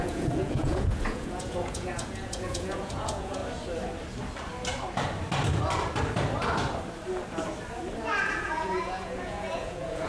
Soundscapes > Urban
Library point 002
Eindhoven public library, point 2 / / / 11:45 - 11:50. ...Wednesday November 12 2025!! Recorded with my ZOOM H5 Decibel: 39.4 - 48.9, quiet footsteps people occasionally scanning through the books and Frequent sounds: conversations between librarian and librarian or librarian to visitor, wheels of walking frames for old people